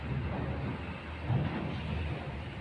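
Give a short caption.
Loaded cargo trucks' diesel engines running as the trucks drive up a ferry's steel loading ramp, with a low rumble and several loud clanks as they cross the steel ramp plates.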